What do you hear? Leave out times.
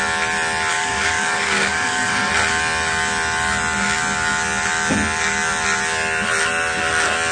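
Electric beard trimmer running with a steady buzz as it shaves the fuzz and loose threads off a knitted sock.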